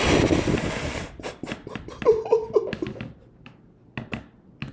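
A man's anguished wordless reaction: a long breathy exhale, then three short whimpering cries about two seconds in, followed by a few faint clicks.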